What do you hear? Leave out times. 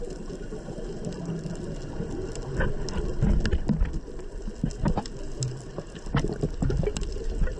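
Scuba diver breathing through a regulator underwater.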